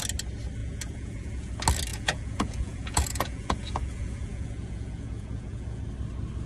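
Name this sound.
ratchet wrench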